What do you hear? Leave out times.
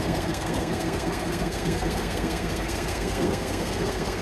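The small boat's little engine running steadily as the boat moves across the water.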